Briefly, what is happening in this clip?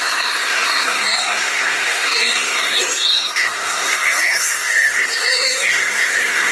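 Angle grinder cutting through the steel frame bar of a chisel plow: a loud, continuous grinding with a steady motor whine whose pitch sags briefly a few times as the disc bites into the metal.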